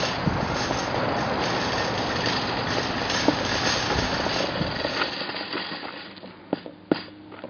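Metal shopping cart rolling over a gravel road, its wheels and wire frame making a steady rattle that drops away about two-thirds through, followed by a few sharp clanks.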